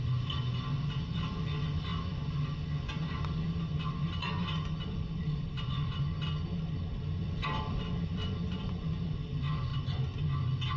Šlavantai, Lithuania - Electricity pole resonance
Dual contact microphone recording of a electricity pole. Wind and clanging of electrical wires can be heard resonating through the pole.